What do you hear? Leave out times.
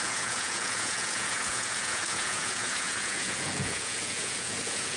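Breaded country fried steak frying in hot oil in a skillet.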